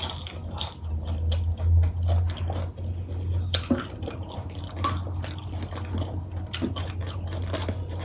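Close-up chewing of tortilla-chip nachos loaded with black beans and toppings, with irregular crisp crunches as the chips break between the teeth.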